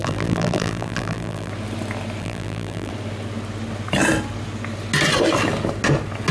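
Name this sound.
pot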